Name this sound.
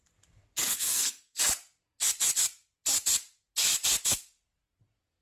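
aerosol spray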